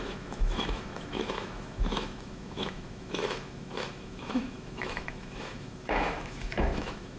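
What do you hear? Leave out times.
Raw jicama slices being bitten and chewed.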